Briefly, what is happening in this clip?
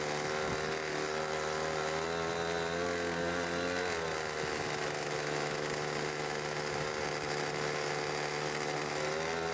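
X-1 pocket bike's small single-cylinder engine running under way.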